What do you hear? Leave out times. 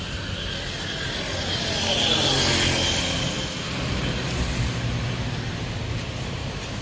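Road traffic going past close by, with a steady low rumble.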